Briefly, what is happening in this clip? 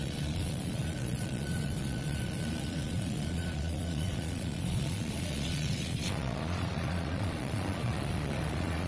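Laser tube cutting machine cutting a metal tube: a loud, steady machine noise with a high hiss from the cutting head and a faint thin whine that comes and goes.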